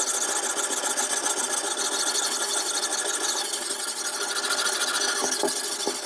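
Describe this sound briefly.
Sharpening stone on the guide rod of a Toohr #2 knife sharpener being stroked along a chef's knife edge: a steady abrasive scraping.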